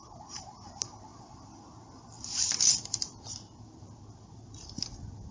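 Soldering iron welding the plastic of a cracked laptop lid: short bursts of crackling and rustling, the longest about two and a half seconds in, over a faint steady hum.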